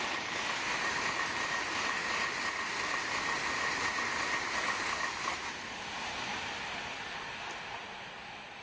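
Tokaido Shinkansen high-speed train passing close at speed: a loud rush of wheel and wind noise with a steady high whine. The sound fades gradually from about five and a half seconds in as the train moves away.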